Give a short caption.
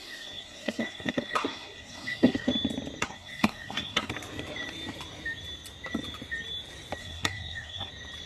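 Insects chirping steadily in a high, even trill, with scattered sharp clicks and knocks throughout.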